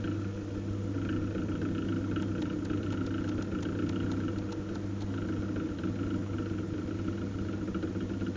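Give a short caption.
Pottery wheel motor humming steadily as the wheel spins a wet-clay bowl being thrown.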